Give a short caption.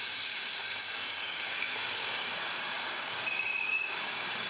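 Model electric train running on the layout's track: a steady motor whine and rattle of wheels on rail, with several high tones over the noise.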